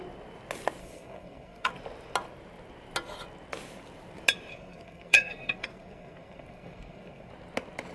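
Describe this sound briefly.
Scattered clinks and light knocks of china plates, glasses and cutlery being set down on a cloth-covered table.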